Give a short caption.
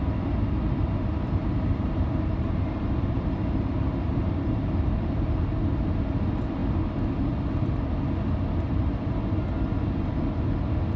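Steady cabin noise inside an Airbus A350-900 on final approach with the landing gear down: a low, even rumble of airflow and its Rolls-Royce Trent XWB engines at approach power.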